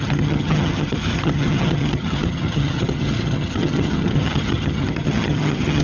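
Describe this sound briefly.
Fireworks going off in quick succession, a dense crackling with many sharp bangs, as aerial bursts and low fountains of sparks fire.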